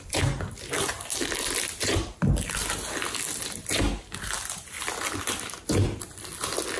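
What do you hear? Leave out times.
Thick, glossy slime being squished, folded and stretched by hand in a glass dish: sticky squelches with crackling pops and clicks at an irregular pace.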